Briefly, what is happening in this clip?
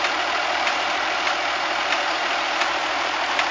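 Massey Ferguson 6280 tractor's engine running steadily while its hydraulics tip a loaded trailer.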